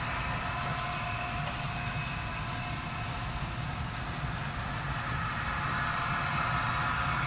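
Model double-stack container train running steadily across the layout: an even mechanical rumble with a faint steady whine.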